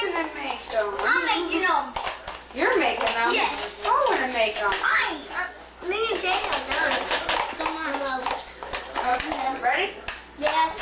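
Children's voices chattering, with scattered light clicks and taps throughout.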